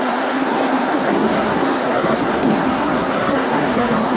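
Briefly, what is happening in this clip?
Small rocky mountain stream rushing steadily over stones and little cascades.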